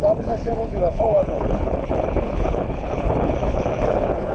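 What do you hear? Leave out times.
Wind buffeting an action camera's microphone in flight under a tandem paraglider: a loud, steady rush.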